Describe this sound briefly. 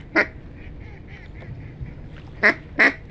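Duck quacking.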